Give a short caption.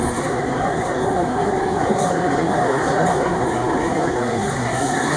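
Steady hum and rushing noise of a refrigerated meat display case's fans and refrigeration, with a faint steady tone running through it.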